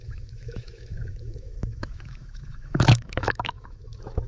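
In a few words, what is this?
water splashing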